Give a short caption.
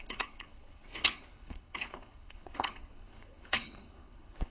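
Metal clanks and clinks of a tire iron being worked on a truck wheel's lug nuts during a tyre change: a series of irregular sharp knocks, some ringing briefly.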